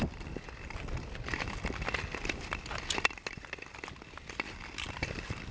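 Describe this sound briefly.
Ice skate blades scraping and clicking on frozen lake ice as skaters stride.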